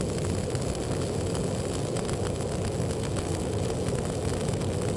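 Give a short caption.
Stick (SMAW) welding arc crackling steadily and without a break as the electrode is dragged along a lap joint.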